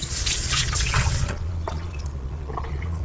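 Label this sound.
tap water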